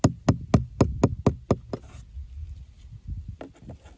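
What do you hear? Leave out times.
Hammer tapping a bent wire staple down through the floor of a cardboard box into the dirt.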